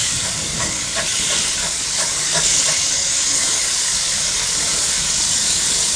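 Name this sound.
steam locomotive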